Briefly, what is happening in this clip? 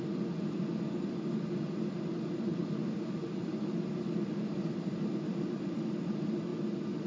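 Steady cabin hum of a jet airliner on the ground with its engines at low power, heard from inside the passenger cabin; a deep, even drone with faint steady whines above it and no change in pitch.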